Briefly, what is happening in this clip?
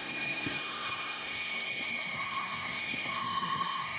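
Gison GPD-231 pneumatic drilling machine with compressed air hissing.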